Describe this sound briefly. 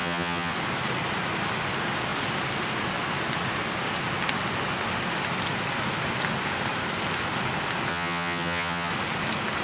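Salmon sizzling on a mini shichirin charcoal grill: a steady hiss with scattered small pops.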